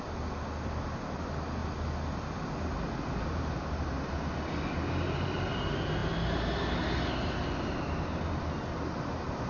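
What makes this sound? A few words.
rumble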